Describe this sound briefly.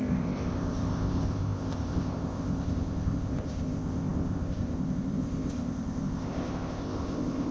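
Jet ski engine running, its pitch rising and falling as the throttle changes, with wind buffeting the microphone and water rushing past the hull.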